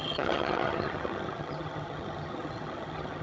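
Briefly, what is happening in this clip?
Two sudden bangs against a quiet outdoor background.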